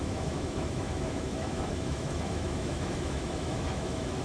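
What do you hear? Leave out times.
2013 KONE escalator running while being ridden down: a steady mechanical rumble of the moving steps and drive.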